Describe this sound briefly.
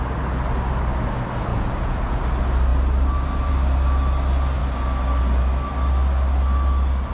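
Traffic on a multi-lane city road: a steady low rumble.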